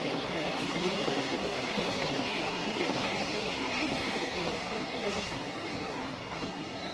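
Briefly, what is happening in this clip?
A freight train hauled by an EF210 electric locomotive passes at speed, with a high whine as it arrives.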